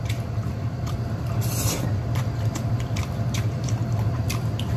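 Close-up eating sounds: a man chewing a mouthful of food, with scattered faint wet clicks and smacks and a short hiss about two seconds in, over a steady low hum.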